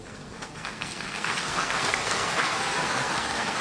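Audience applause, swelling gradually from about a second in and then continuing steadily.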